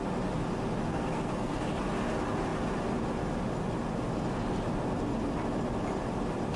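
Steady background noise, an even hiss and low rumble with no distinct events, and two faint clicks near the end.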